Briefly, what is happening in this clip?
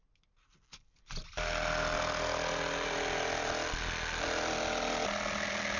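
Electric jigsaw cutting a thin plywood panel.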